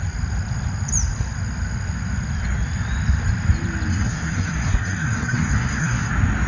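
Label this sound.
cricket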